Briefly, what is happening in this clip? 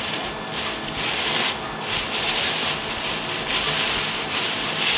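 Thin plastic bags crinkling and rustling in irregular bursts as they are gathered and twisted closed by hand.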